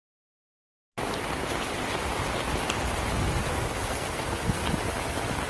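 Heavy storm rain pouring down, a steady hiss with scattered drop ticks, starting abruptly about a second in.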